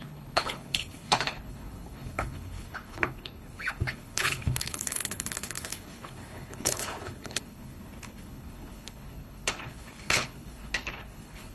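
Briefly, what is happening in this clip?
Small steel screws and metal parts clinking against each other and the bench, many separate sharp clicks.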